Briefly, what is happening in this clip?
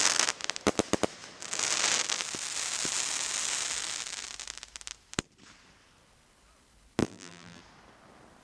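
Consumer firework cake firing a rapid string of shots.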